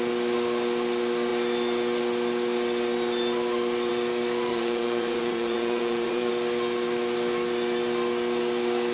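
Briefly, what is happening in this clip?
Steady electric hum of a running potter's wheel motor, a few even tones held without change.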